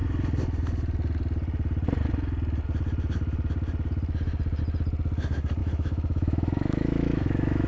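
2020 CSC TT250 dual-sport motorcycle's single-cylinder engine running steadily while riding a dirt track. There is a sharp knock a little over one and a half seconds in, and the engine gets louder near the end.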